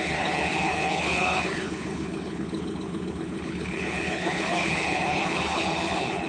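Chainsaw running at high revs, its pitch wavering up and down as it cuts. About two seconds in it eases off for a couple of seconds, then revs back up.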